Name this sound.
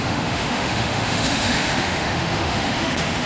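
wind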